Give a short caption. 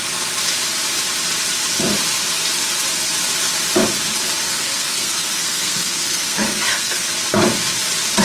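Square sausage slices and chopped onion sizzling steadily in frying pans, with a dozen or so light clicks and knocks of a spatula against the pan as the sausages are moved and turned.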